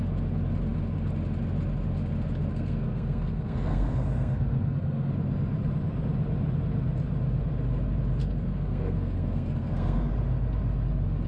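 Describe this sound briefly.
Peterbilt semi truck's diesel engine running as the truck drives along, heard inside the cab as a steady low drone with road noise.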